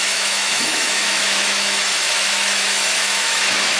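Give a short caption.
Fimaksan Fi.120 tandem band saw running and ripping a log fed on a hydraulic carriage: a steady machine hum under dense sawing noise.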